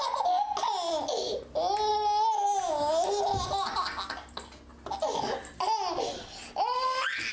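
Baby laughing hard in bursts of high squeals, with one long held squeal about one to three seconds in and a rising squeal near the end.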